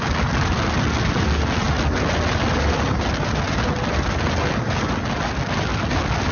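Heavy wind rushing and buffeting over the microphone of a motorcycle at highway speed: a dense, steady roar with irregular crackles. It cuts off abruptly near the end.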